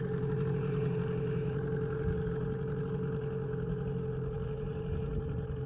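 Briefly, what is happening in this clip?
Golfstream (Parsun) T8 BM outboard, an 8 hp two-cylinder two-stroke, running steadily with the boat under way. The motor is new and in its first minutes of break-in.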